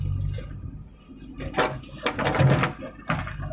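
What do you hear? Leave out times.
JCB 3DX backhoe loader's four-cylinder diesel engine running steadily under hydraulic load as the backhoe digs and swings.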